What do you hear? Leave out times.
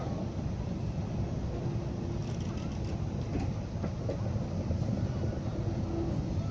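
Passenger coaches of a steam-hauled heritage train rolling past.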